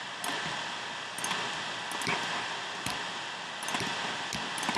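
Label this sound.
computer mouse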